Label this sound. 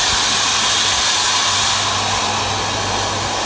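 pressure fryer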